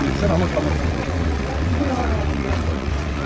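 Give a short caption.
A stopped car's engine idling close by, a steady low rumble, with people talking over it.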